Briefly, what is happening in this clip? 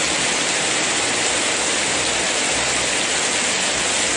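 Heavy rain pouring down and splashing on a flooded road and pavement: a dense, steady hiss with no let-up.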